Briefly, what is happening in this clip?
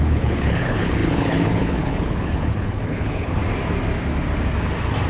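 Street traffic passing on the road outside, motor scooters and cars, a steady low rumble that swells and fades as each vehicle goes by.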